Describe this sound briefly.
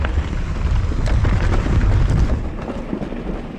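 Wind rumbling on the microphone, with mountain bike tyres rolling over a dirt trail and small rattles and clicks from the bike.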